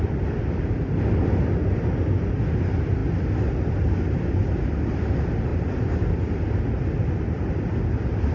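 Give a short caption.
R46 New York City subway car running at speed across the Manhattan Bridge's steel span, heard from inside the car.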